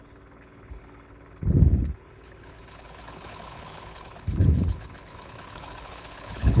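Sewing machine stitching a pleat (dart) into a blouse, run in three short loud spurts with a steady hum and fast needle ticking between them.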